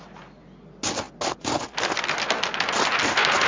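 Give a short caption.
A large sheet of stiff paper crackling and rustling as it is rolled up around a tube.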